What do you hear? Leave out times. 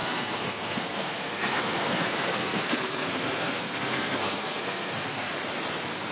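A steady hiss of noise, like static, laid over the soundtrack to blank out swearing.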